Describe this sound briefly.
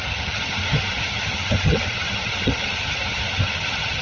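Steady hiss of an open desk microphone.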